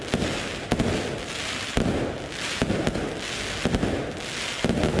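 Aerial firework shells bursting overhead about once a second, each a sharp bang followed by a rumbling, crackling tail.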